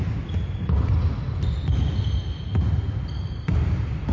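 Basketball dribbled on a hardwood court, bouncing about once a second, with short high sneaker squeaks on the floor in between.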